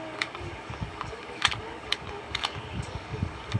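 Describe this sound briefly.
Irregular soft thumps and scattered sharp clicks from a child dancing barefoot on a bed.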